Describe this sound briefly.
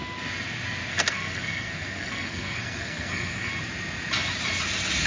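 Dashboard warning chime beeping repeatedly in the cabin of a Mitsubishi Pajero.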